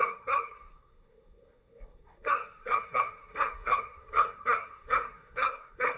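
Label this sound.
dog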